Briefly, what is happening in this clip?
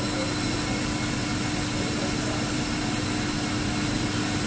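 Metal lathe running, its spindle spinning a thin-walled steel tube, with a steady motor hum.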